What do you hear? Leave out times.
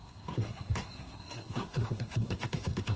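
Small screwdriver undoing the screws of a graphics card's plastic fan shroud: scattered clicks, scrapes and light handling knocks.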